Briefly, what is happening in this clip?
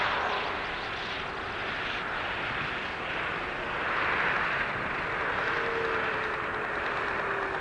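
Pipistrel Velis Electro's 77-horsepower electric motor and propeller running as the plane taxis. An airy propeller noise swells and fades.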